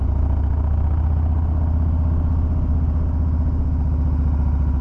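Harley-Davidson Low Rider ST's Milwaukee-Eight 117 V-twin running steadily while the motorcycle is ridden up a mountain road.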